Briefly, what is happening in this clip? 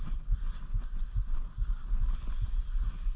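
Wind buffeting the microphone of a bike-mounted camera while a mountain bike rides a dirt trail. Frequent small knocks and rattles from the bike running over bumps and loose ground come through the rumble.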